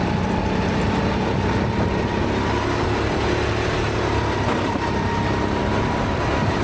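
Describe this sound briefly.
Onboard sound of a rental racing kart's engine running under throttle through corners.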